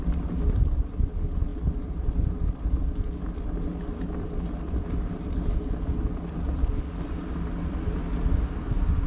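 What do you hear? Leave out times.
Steady low rumble of a running motor vehicle.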